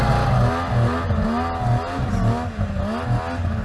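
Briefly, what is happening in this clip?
Snowblower engine running steadily as the machine churns through snow.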